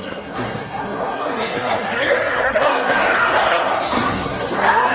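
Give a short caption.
A basketball bouncing on a hardwood court amid crowd and player voices shouting and chattering, echoing through a large gym.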